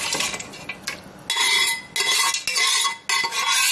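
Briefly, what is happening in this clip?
Metal spoon scraping and clinking against a stainless steel bowl as meat is scooped out into a steel stockpot, with many sharp metal-on-metal knocks and a faint ring after several of them.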